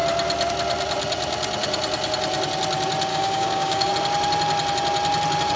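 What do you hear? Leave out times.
Electric sewing machine running steadily as it stitches a straight seam through folded fabric. Its motor tone climbs slowly in pitch as it goes.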